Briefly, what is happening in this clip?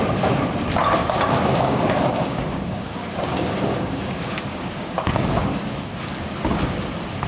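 Bowling alley din: bowling balls rolling down the lanes with a steady rumble and pins crashing several times as balls hit them across the lanes.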